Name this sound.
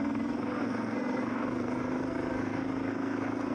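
motorcycle engine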